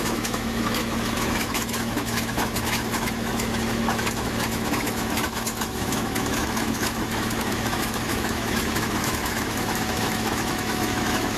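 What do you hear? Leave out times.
A car crusher's engine runs steadily, driving the hydraulic press as the lid bears down on half of a 1967 Chevy C10 pickup stacked on a sedan.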